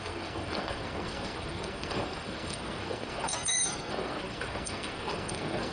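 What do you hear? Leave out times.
Small clicks and rustles of an Allen key and fingers as the screws come out and a motorcycle sidestand switch is taken off.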